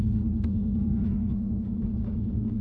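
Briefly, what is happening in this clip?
An engine running steadily: a loud, low hum that holds one pitch and starts suddenly.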